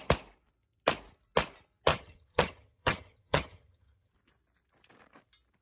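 Pistol shots fired during a practical shooting stage: eight shots, a quick pair followed by six spaced about half a second apart, each with a short echo off the range.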